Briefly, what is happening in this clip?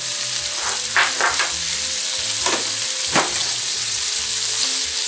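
Poblano chile strips, sliced onion and corn kernels sizzling steadily in oil in a stainless steel skillet.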